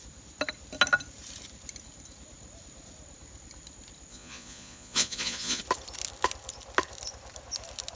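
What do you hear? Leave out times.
Scattered sharp clicks and taps of hands handling sticks and a large fish, with light rustling.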